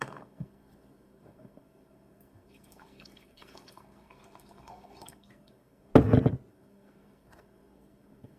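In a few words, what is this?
wine pouring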